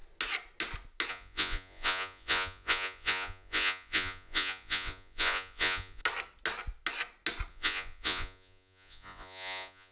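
Steel burnisher rubbed in quick back-and-forth strokes along the edge of a steel card scraper, about three strokes a second, stopping about eight seconds in. The angled strokes roll the edge over into the scraper's cutting hook.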